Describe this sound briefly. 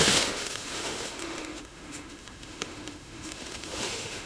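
Irregular rustling and crinkling handling noise.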